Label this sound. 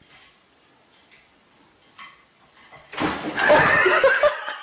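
laughter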